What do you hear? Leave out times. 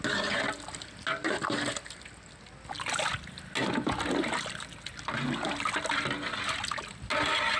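A flat spatula stirring thick gravy in a large metal pot over a wood fire: the gravy sloshes and squelches in irregular bursts.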